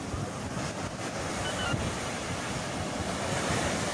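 Sea surf breaking and washing up a sandy beach, a steady rush of water.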